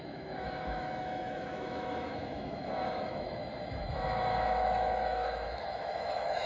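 G scale model diesel locomotive sounding its horn twice, a long blast and then a shorter one, over the rumble of its wheels and motor as it rolls closer and gets louder.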